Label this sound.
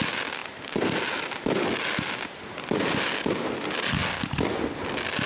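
fireworks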